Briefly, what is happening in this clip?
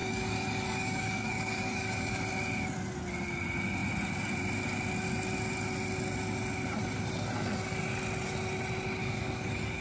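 Heavy diesel engines running steadily under load as a wheeled tractor tows a loaded truck by a cable, with a steady high whine over the engine drone.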